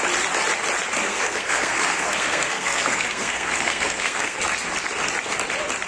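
Audience applauding: many people clapping at once, steady and sustained.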